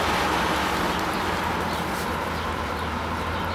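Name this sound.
background noise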